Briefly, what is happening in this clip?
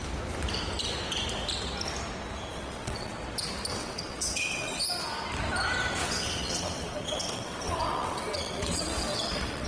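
Basketball game in a large, echoing sports hall: a basketball bouncing on the hardwood court, sneakers squeaking on the floor, and players calling out to one another.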